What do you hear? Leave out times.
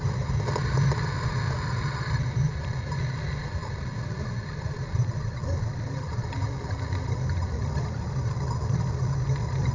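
Steady, muffled low rumble of underwater ambience picked up through a GoPro Hero 2's sealed dive housing.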